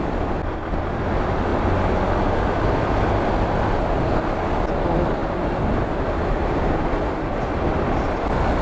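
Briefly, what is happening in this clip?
Hero Xpulse 200 4V motorcycle riding at steady highway speed: a constant rush of wind over the camera microphone, mixed with engine and road noise.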